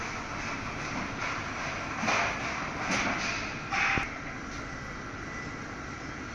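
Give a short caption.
Hydraulic scissor lift lowering its work platform: a steady running noise.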